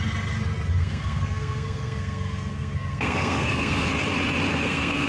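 Outdoor background noise: a low, steady rumble that changes abruptly about two and a half seconds in to a louder, even noise with a high hiss.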